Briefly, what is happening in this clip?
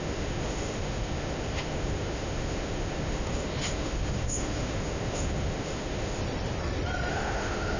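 Birds calling.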